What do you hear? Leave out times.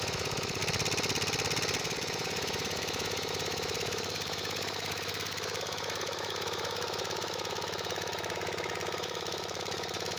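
F170 4 hp single-cylinder air-cooled diesel engine running steadily.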